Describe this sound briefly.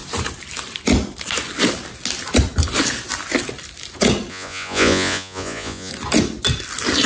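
Glossy slime mixed with clay and glitter being kneaded and squeezed by hand in a glass dish, giving a stream of irregular clicks and crackles.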